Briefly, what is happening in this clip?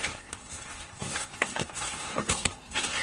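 Hands scrubbing whole fish with coarse salt in a metal basin: irregular gritty scraping and small knocks.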